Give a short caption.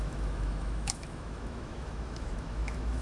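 Scattered clinks and taps of crepe-making utensils, a wooden batter spreader and a metal spatula, against a crepe griddle and a glass jar of chocolate spread.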